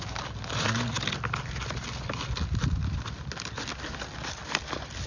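Rustling and crinkling of a sack and leaf litter being handled, with many scattered sharp clicks and crackles.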